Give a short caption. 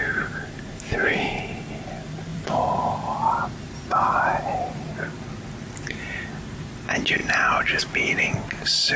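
A man whispering close to the microphones in short breathy phrases, with a few sharp clicks between them.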